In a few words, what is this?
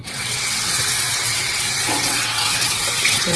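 water tap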